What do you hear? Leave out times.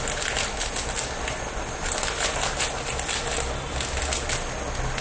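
Irregular crackling and crinkling from a plastic seasoning sachet being shaken out over a pot of soup that is boiling and bubbling.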